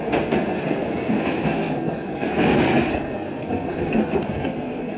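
R68 subway car running on the track, heard from inside the car: a steady rumble of wheels on rail with scattered clicks over the rail joints. It swells louder for a moment about halfway through.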